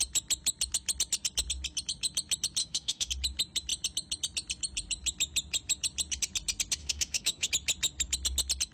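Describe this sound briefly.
Fischer's lovebird singing a long ngekek.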